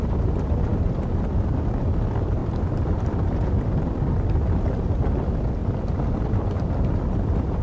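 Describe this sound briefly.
Steady low rumble of wind, with faint, scattered crackles from burning wood logs over it.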